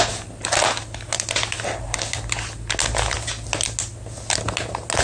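Small clear plastic bags of round diamond-painting drills crinkling as they are handled, in soft, irregular crackles that grow busier near the end.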